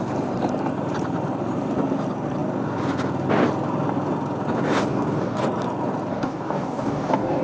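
Yamaha R15's single-cylinder engine running at low speed over a rough, stony dirt road, with a few irregular knocks and rattles as the tyres and suspension hit stones and bumps.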